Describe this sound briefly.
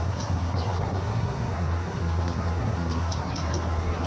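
Small birds chirping in quick series of short, high notes over a steady low hum.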